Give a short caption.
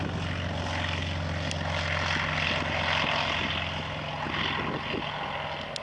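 Yak-50's nine-cylinder M-14P radial engine running at low power on the runway.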